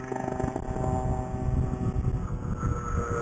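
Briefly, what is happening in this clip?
49cc two-stroke engine of a stand-up scooter running under way.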